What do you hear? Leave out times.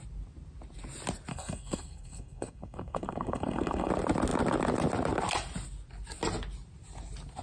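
Samsung Galaxy S23 retail box being unsealed and opened by hand: fingernails scratching at the sealing tabs, paper tear strips ripped off and cardboard sliding, heard as scattered clicks and taps between several short tearing and rustling bursts.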